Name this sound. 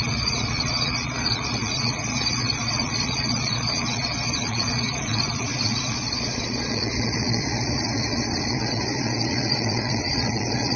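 ambience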